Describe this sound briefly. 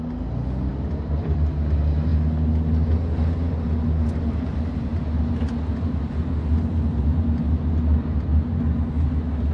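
Car driving on rain-wet city streets.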